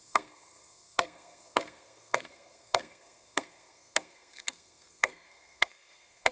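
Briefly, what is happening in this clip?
Ontario kukri chopping down into a short upright stick of wood, splitting it.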